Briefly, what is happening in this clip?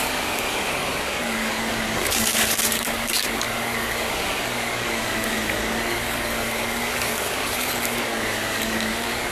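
Shark upright vacuum cleaner running on a carpet mat.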